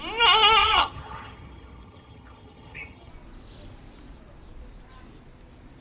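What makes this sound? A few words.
goat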